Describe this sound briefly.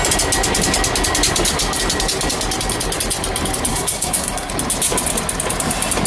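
EMD SD50 diesel-electric locomotive, with its 16-cylinder two-stroke 645 engine running, rolling slowly past through a road crossing and pulling away, with steel wheels on the rail.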